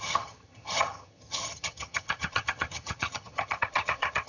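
Kitchen knife chopping cabbage on a wooden cutting board: a couple of slower cuts, then from about a second and a half in a rapid, even run of chops, stopping just before the end.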